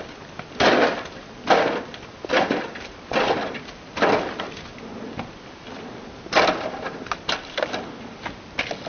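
Skis sliding and crunching through deep snow in about five even strides a little under a second apart, followed by a scatter of small clicks and knocks from ski gear.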